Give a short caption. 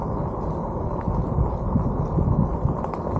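Mobility scooter rolling over a gravel road: a steady low rumble from the tyres and ride, with irregular bumps and jolts.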